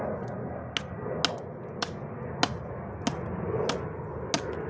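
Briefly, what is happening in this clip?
Flint knapping with an antler tool over a leather knee pad.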